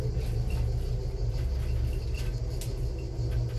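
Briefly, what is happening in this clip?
Steady low rumble inside a moving Teleférico de Madrid cable car cabin, with scattered light clicks and knocks.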